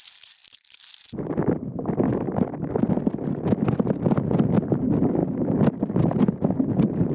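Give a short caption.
A mountain bike ridden over rough, bumpy trail. It starts with a high hiss.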